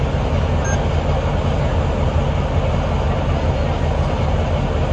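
Diesel locomotive engine idling: a steady low rumble that holds at one level.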